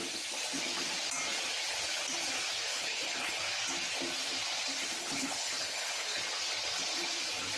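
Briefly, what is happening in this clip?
Halved potatoes deep-frying in hot oil in an iron kadhai, a steady sizzle, nearly cooked through on their first fry. Several sharp clinks ring out now and then as a metal skimmer turns them against the pan.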